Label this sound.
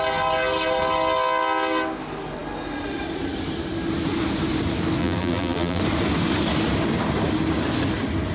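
freight train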